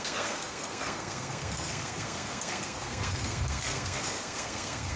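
Ash- and sand-laden volcanic rain pattering steadily, with many small scattered ticks of drops and grit striking surfaces. A low rumble swells underneath from about one and a half seconds in until near the end.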